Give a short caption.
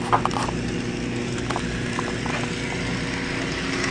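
Electric model train running slowly around the track: a steady motor hum under a rattle of wheels on the rails that swells and fades as the train passes, with a few sharp clicks. It is running slower than usual, which the owner puts down to the engine still being cold.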